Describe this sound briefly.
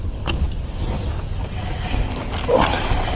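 Handheld fence reel paying out poly wire while it is carried across a grass pasture: light clicking and rattling from the turning reel, with footsteps and rustling in the grass.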